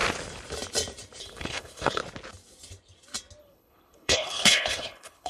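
Carrot tops being cut and handled with a long knife, giving a series of crunching, rustling strokes of leafy stems. About four and a half seconds in, metal knocks against the perforated metal bowl, which rings briefly: the loudest sound here.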